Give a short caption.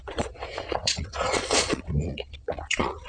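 A man chewing and biting mouthfuls of bhatura (fried bread) with chole, with many quick, irregular mouth clicks.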